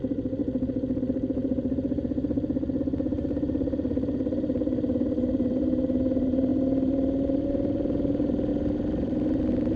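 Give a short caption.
Moto Guzzi V7's air-cooled transverse V-twin engine running on the road, its pitch rising and falling gently with the throttle, over a steady low rumble.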